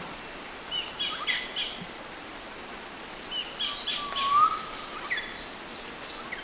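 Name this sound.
bird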